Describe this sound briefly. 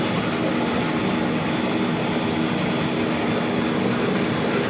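Puff snack extrusion line machinery running.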